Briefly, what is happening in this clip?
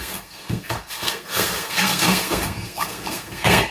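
Small cardboard box being worked open by hand: cardboard and packing tape rustling and scraping.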